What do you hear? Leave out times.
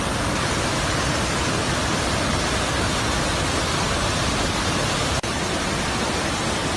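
Waterfall in flood spate, muddy forest runoff after heavy rain pouring over its tiers with a steady rush of water.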